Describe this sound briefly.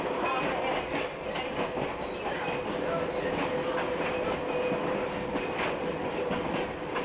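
Interior of New Orleans Public Service streetcar 832 running along the track: a steady hum with frequent clicking and rattling from the wheels and car body.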